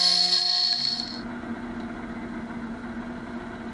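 Milling machine running with its end mill cutting aluminum angle: a steady whine with several fixed tones and a high hiss, which stops a little over a second in. A fainter, steady low hum carries on after it.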